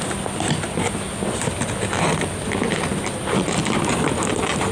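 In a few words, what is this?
burger box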